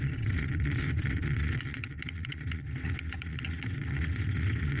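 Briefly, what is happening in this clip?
Mountain bike riding with wind buffeting the microphone, a heavy rumble.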